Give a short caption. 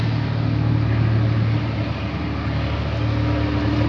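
Steady machinery noise.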